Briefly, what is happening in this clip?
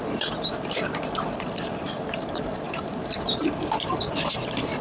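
Close-up eating sounds of chewing and hand-mixing chicken curry and rice.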